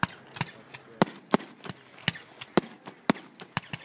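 Fireworks bursting in the sky: a quick, uneven run of sharp bangs and pops, about three or four a second.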